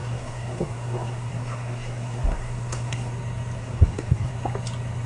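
A person drinking beer from a glass: faint sips and a few soft swallowing gulps, over a steady low hum.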